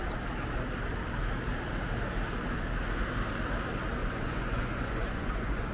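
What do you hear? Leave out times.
Steady city traffic noise: a continuous rumble of vehicles on a street, with no single event standing out.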